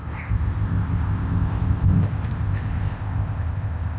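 A sharp click as the Polaris Ranger's dump-bed latch is released, then the plastic cargo bed being tilted up, with a smaller knock about two seconds in. A steady low rumble runs underneath.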